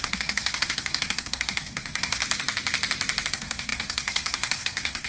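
Rapid, even clicking from a handheld sound device used as a sound trigger while tapping a horse, starting just after the beginning and running steadily.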